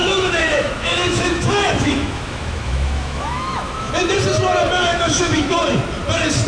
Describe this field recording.
A small group of protesters stands against masks and COVID-19 vaccines mandates. Using conspiracy theory rhetoric, a man with a megaphone shares his views on mandates.